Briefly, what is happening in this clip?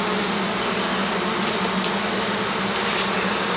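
A swarm of honey bees buzzing: a steady, unbroken hum of many wings.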